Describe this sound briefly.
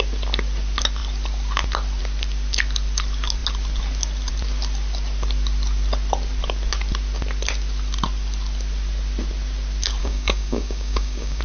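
Close-miked crunching and chewing of dry pieces of edible clay pressed into cookie shapes, in scattered bites, over a steady low electrical hum.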